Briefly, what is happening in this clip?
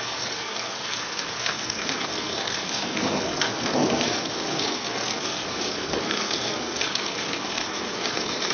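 Steady rain falling.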